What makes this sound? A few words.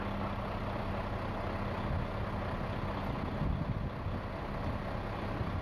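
traffic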